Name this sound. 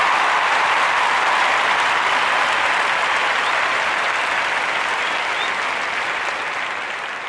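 applause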